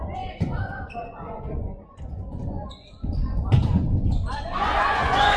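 Volleyball rally in a gymnasium: the ball struck with several sharp smacks between scattered shouts, then players and spectators shouting and cheering as the point ends, about four and a half seconds in.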